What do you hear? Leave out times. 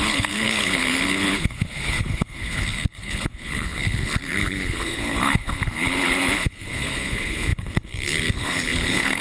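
Motocross dirt bike engine at racing speed, its revs rising and falling over and over as the throttle opens and closes through the corners. The sound drops out briefly several times.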